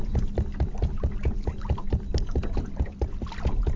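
Wind-driven chop slapping rapidly and irregularly against a small fishing boat's hull, with a steady low hum underneath.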